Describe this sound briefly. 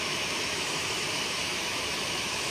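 Jet engine noise from an airliner, a loud, steady rush with no break.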